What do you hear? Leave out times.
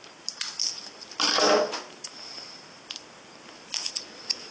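Fingers picking and peeling tough plastic blister packaging off a Duracell coin-cell battery: scattered sharp clicks and crinkles of plastic and paper.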